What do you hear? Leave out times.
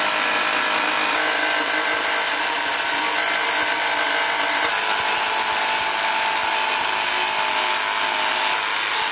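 Electric jigsaw cutting through a thin steel plate, a loud steady buzzing.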